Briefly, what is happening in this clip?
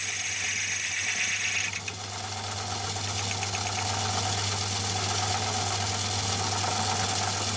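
A metal lathe runs with a steady motor hum while a single-point tool takes a finishing facing cut across a spinning cast iron weight.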